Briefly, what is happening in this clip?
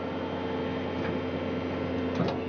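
Skid-steer-mounted firewood processor at work: a log being forced through the splitting wedge, the wood cracking and splintering many times over the steady hum of the loader's diesel engine and hydraulics.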